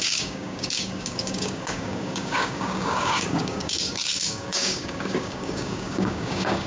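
Cardboard Samsung Galaxy S5 retail box being handled and turned over by hand: an irregular run of sharp taps, knocks and short scrapes as the box and its lid bump and slide against each other and the table.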